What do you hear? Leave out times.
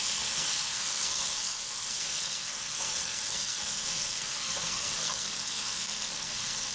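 Chopped tomatoes and cilantro sizzling steadily in hot oil with garlic and cumin seeds in a nonstick wok, stirred with a spatula.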